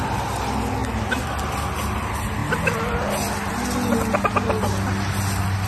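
Free-ranging chickens clucking, with a quick run of clucks about four seconds in.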